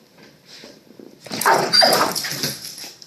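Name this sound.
dog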